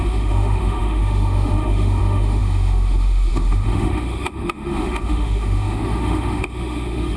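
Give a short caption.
Honda Pioneer 500 side-by-side's single-cylinder engine running under load on a rough dirt trail, with a few sharp knocks from bumps.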